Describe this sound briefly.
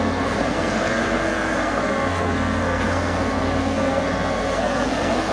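Diesel engines of hydraulic excavators running steadily as they work through rubble.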